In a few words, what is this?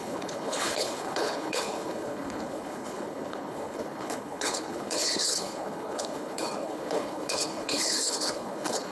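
ladle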